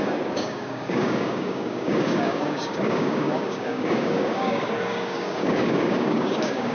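Fireworks bursting outside, heard muffled through a large window as a string of thuds roughly a second apart, the loudest about five and a half seconds in, over indistinct chatter of onlookers.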